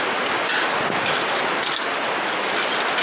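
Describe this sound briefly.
Scattered light clinks and knocks of scuba gear over a steady hiss, heard muffled through a head-mounted underwater camera's housing.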